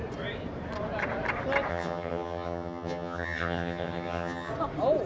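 Players' voices calling out across the pitch inside an air-supported sports dome, over a background of crowd chatter, with a few short sharp knocks in between.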